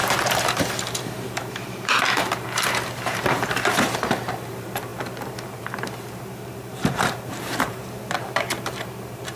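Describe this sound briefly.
Plastic casing of a Toshiba Satellite laptop being handled: scattered light clicks, taps and knocks as it is turned over and its lid opened, with bursts of rustling.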